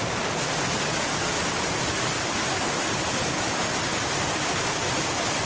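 Waterfall and a shallow stream rushing over rock: a steady, even rush of water.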